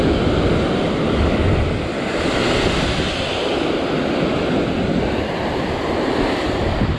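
Heavy ocean surf surging and breaking against rock ledges, the whitewater churning continuously, with a bigger wash about two and a half seconds in. Wind buffets the microphone.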